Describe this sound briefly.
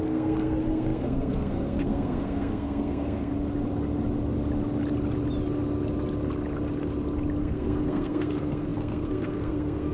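Steady drone of a distant motor.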